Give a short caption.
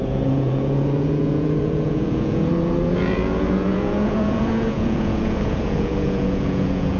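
Motorcycle engine heard from on board while riding, its note rising and falling gently with throttle and gear changes.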